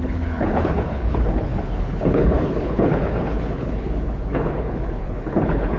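Scattered bangs and crackles of fireworks, about five short cracks a second or so apart, over a low steady rumble.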